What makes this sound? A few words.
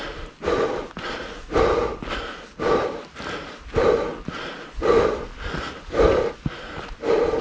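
breathing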